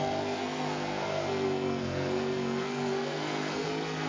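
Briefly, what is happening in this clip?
Modified gas pickup's engine running hard under load, pulling a weight sled.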